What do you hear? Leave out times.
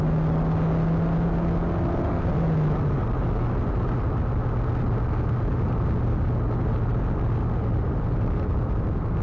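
Mitsubishi Lancer Evolution's turbocharged four-cylinder engine heard from inside the cabin while driving, over a steady rush of tyre and road noise.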